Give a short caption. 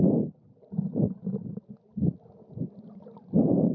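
Underwater water movement heard through a sealed waterproof phone case: a muffled, low rumble broken by many irregular thumps and gurgling surges.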